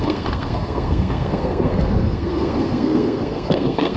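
Wind rushing over the camera's microphone at riding speed on an electric mountain bike descent, with the tyres rolling over dirt and the bike rattling over bumps; a couple of sharp knocks near the end.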